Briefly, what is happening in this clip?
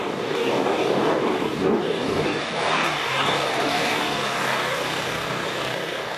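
Access tractor ATV's engine running under riding, with a steady engine note.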